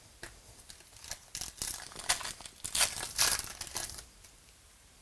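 Foil trading-card pack wrapper being torn open and crinkled: a run of rustling tears lasting about four seconds, loudest in the middle.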